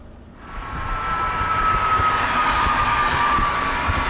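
A vehicle coming along the highway: tyre and road noise that starts suddenly under a second in and holds steady, with a thin high tyre whine that slowly falls in pitch as it nears.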